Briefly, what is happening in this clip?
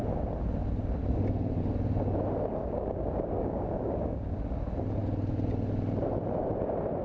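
Yamaha Ténéré 700 motorcycle's parallel-twin engine running at road speed on gravel, under heavy wind rush on the camera microphone.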